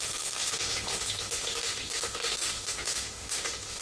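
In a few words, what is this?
frying oil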